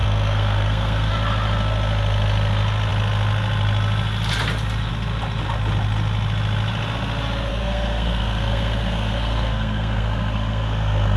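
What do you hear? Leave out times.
Doosan DX55 excavator's diesel engine running steadily under work as it digs and loads soil, with a few brief sharp knocks spread through it.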